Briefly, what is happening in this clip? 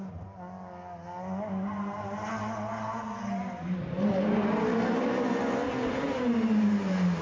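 Rally cars' engines revving hard at full throttle. The pitch climbs, drops sharply and climbs again several times as the cars brake, change gear and accelerate away through the corners.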